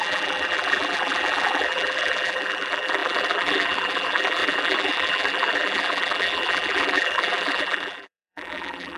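Milling machine end mill cutting into a round metal bar held in a vise: a steady, high-pitched cutting noise with a grinding rasp over the running spindle. About eight seconds in it cuts off abruptly, then the machine runs on more quietly.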